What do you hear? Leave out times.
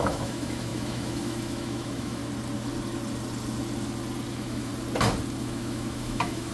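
Diced turnips tipped from a colander into a nonstick pan of frying masala, with a few knocks of the spatula and cubes against the pan.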